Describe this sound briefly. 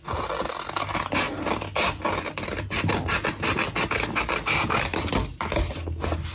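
Scissors snipping through a paper shipping-label sheet: many short cuts in a row with paper rustling between them.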